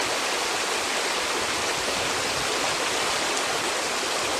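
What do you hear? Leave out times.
River water rushing over rocks and shallow riffles, a steady dense wash.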